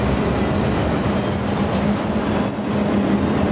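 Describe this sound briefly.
Freight train's autorack cars rolling past on steel rails: a steady, loud rumble and clatter of wheels.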